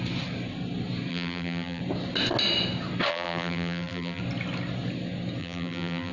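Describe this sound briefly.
Stainless steel utensils against a steel bowl: two light knocks.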